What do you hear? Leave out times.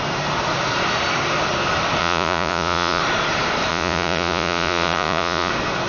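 Aircraft engines running at an airport, a steady roar.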